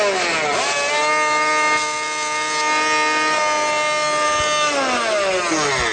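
Small 12-volt pump motor whining as it runs on the DC fault voltage coming out of the amplifier's faulty right-channel speaker terminals. Its pitch drops over the first second, holds steady for about four seconds, then drops again near the end as it winds down.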